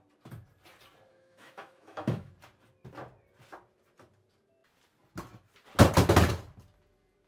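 Scattered wooden knocks and thuds from boards being handled against a pallet-wood wall, then a louder rattling clatter lasting under a second, about five and a half seconds in, as a cordless power tool is picked up off the floor.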